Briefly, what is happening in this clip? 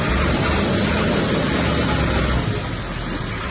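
Heavy diesel earthmoving machinery working: a deep engine rumble that swells under load several times and eases between.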